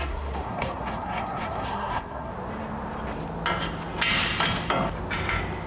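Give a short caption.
Hand-tool work on metal car parts.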